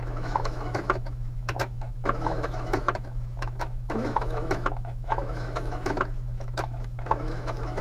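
Electric sewing machine stitching slowly through a paper journal card, in short stop-start runs with irregular clicks as the card is guided and turned by hand, over a steady low hum.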